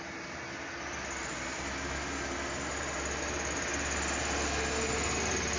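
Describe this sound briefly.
Diesel engines of loaded sugarcane trucks running as they approach and pass on the road.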